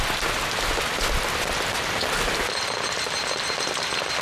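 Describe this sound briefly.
Heavy rain falling steadily, a dense patter of countless drops.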